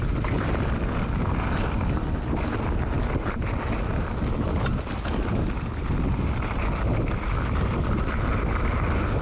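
Wind buffeting an action camera's microphone as a mountain bike descends a dirt singletrack, with the rumble of tyres on the trail and a few sharp knocks from the bike over bumps.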